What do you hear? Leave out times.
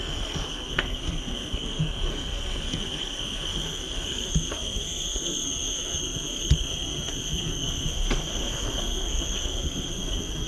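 A steady high-pitched drone of forest insects, over a low rumble of wind and bicycle tyres on asphalt, with a few faint clicks from the moving bike.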